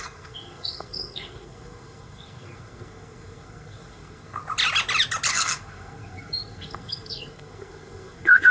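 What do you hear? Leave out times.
Eastern rosella parrot calling in bouts.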